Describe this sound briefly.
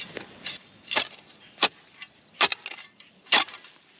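A long-handled spade's metal blade chopping and scraping through soil and matted grass along a concrete kerb, in a run of short rasping strokes. The strokes often come several in quick succession.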